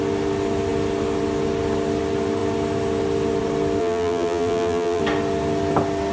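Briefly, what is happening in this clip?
Woodworking workshop machinery running with a steady, even hum, with occasional sharp knocks and taps of timber being handled on the bench.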